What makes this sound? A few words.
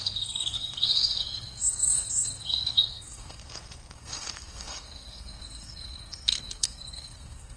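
bird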